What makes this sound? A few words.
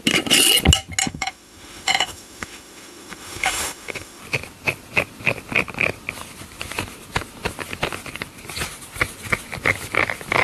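glass jar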